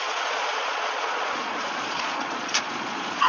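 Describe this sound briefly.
Steady static hiss.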